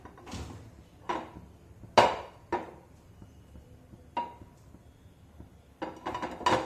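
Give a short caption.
Metal frying pan knocking and clinking against a gas stove's burner grate as it is lifted and tilted to spread oil: a string of irregular sharp knocks.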